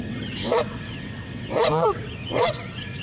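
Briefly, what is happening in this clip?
Canada geese honking.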